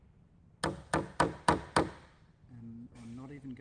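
Hammer tapping the top of a wood chisel five times in quick succession, light blows driving the chisel along the marked line of a hinge recess in timber. The blows are kept gentle so the chisel goes in a little at a time without splitting the corner off.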